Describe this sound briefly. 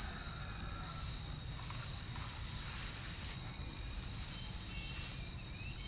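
Insects trilling outdoors in one steady, unbroken high-pitched tone.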